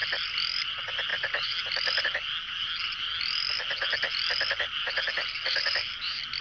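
Frogs calling: rapid trains of croaking pulses with short rising chirps above them, repeating about every half second, cutting off abruptly near the end.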